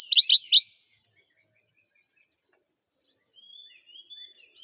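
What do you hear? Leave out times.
Oriental magpie-robin (kacer) singing loudly in three bursts of rapid, repeated high notes.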